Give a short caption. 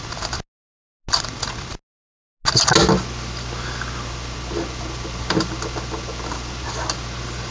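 Plastic clicking and clacking of a mirror blocks puzzle cube being twisted by hand, a few sharp clacks.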